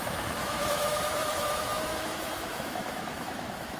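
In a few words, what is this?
earthmoving machinery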